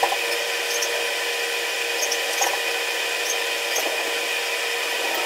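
Steady background hiss with faint even hum tones and a few small ticks: room noise picked up by the camera's microphone, with no barking.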